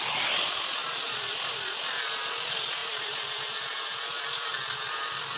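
Angle grinder with a flap disc grinding the face of a steel block: a steady, loud hiss over the motor's even whine, cutting in suddenly just after the start.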